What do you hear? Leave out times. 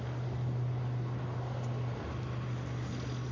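Heavy vehicle engine running with a steady low hum that grows louder.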